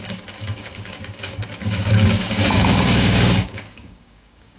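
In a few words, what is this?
sewing machine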